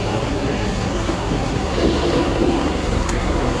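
Steady background hum and hiss of lab machinery and ventilation, with no distinct events.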